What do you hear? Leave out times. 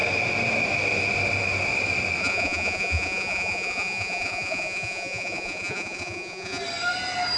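Yamanote Line E235-series electric train running along the station track with a long, steady high-pitched squeal and lower tones gliding slowly down in pitch.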